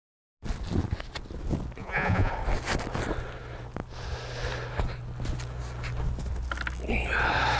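Footsteps on grass with scattered clicks and knocks of handling tools and a spray gun, over a steady low hum. The sound cuts in about half a second in.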